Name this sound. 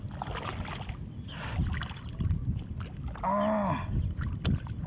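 water splashing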